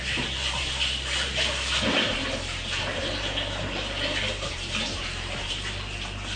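Kitchen tap running steadily while hands are rinsed under it.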